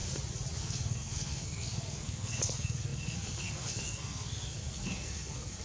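Outdoor forest ambience: a steady low rumble with a few faint, short high chirps in the middle and a single sharp click about two and a half seconds in.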